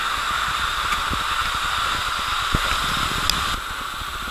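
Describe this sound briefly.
Hornby model locomotive running along the track: a steady whirring hiss from its motor and wheels that slowly fades as it draws away.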